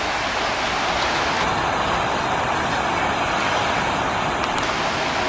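Steady rushing outdoor background noise, even and unpitched, with a few faint clicks.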